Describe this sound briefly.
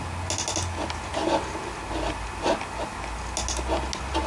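Scattered clicks and taps of a computer's keys and mouse buttons being worked, some coming in quick runs of several.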